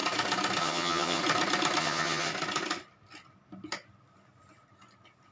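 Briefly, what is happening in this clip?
Straight-stitch sewing machine running fast, stitching through gathered fabric.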